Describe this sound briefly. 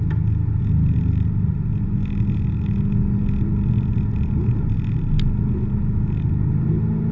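Chevrolet Corvette's V8 engine heard from inside the cabin as it is driven on a wet track. The engine note rises and falls several times as it accelerates and eases off.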